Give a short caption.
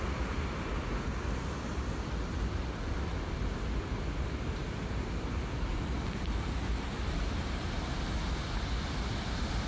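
Outdoor ambience: a steady rushing noise over a low rumble, slowly growing louder.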